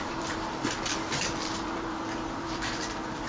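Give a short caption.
A kitten moving about inside a wicker cat house, its claws scratching on the wicker.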